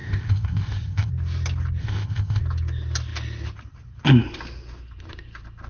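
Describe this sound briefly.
Hands working at parts and plastic fittings in the engine bay of a Ford Maverick: a few sharp clicks and creaks, some sliding down in pitch, over an on-and-off low rumble of handling noise.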